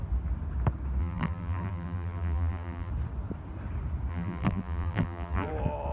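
Wind rumbling on the microphone outdoors, with four short sharp knocks: two about half a second in, two near the end.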